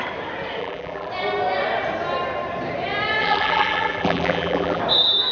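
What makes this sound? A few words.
volleyball game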